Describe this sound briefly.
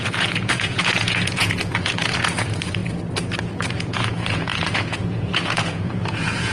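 Paper oatmeal packets crinkling and rustling as they are handled, a run of small crackles and clicks, over a low steady hum.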